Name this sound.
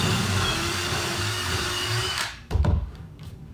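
cordless drill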